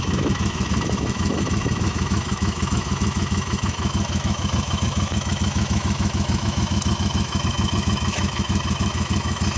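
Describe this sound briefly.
1985 Yamaha Virago XV700's V-twin engine idling with an even beat.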